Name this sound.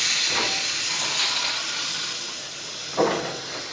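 steam locomotive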